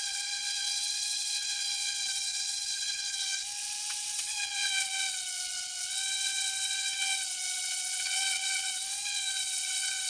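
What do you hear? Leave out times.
Scratchy rubbing with scattered clicks.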